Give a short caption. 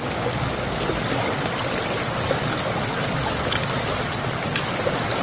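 Released floodwater rushing steadily down a shallow stream channel below a just-unblocked culvert as the flooded pond drains, with a few faint knocks.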